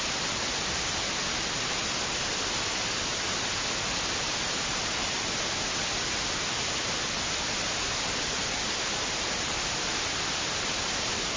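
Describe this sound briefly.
Loud, steady static hiss, like white noise, unchanging throughout with nothing else in it.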